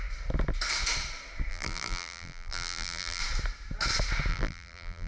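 Airsoft gunfire from HPA-powered guns: a handful of sharp single pops, two close together about one and a half seconds in and one near the end, over a steady rushing noise.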